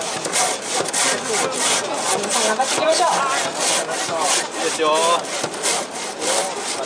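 Silky Katanaboy folding saw cutting fast through a bark-covered log, rasping strokes about three a second.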